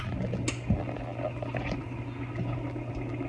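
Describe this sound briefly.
Oil and melted butter heating in a nonstick pan on an electric stove, giving a few faint, scattered crackles over a steady low hum.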